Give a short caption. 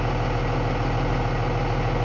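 Box truck engine idling steadily, heard from inside the cab as a low, even rumble with a steady hum.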